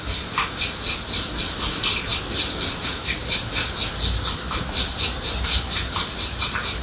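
A bamboo tea whisk (chasen) whisking thin matcha in a tea bowl: a faint, fast, even brushing rhythm of about five strokes a second that stops near the end.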